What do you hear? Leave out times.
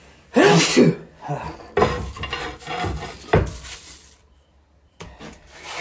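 Bench handling sounds: a short cough-like vocal noise, a few knocks of a sandpaper-covered plate being set on a wooden workbench.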